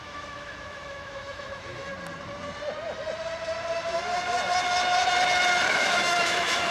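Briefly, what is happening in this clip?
Fast electric RC model race boat running at speed, a high-pitched motor and propeller whine.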